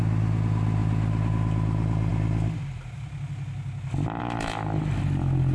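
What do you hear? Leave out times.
Dump truck's diesel engine revved up and held at a steady high speed while the hydraulic tipper bed rises to unload soil.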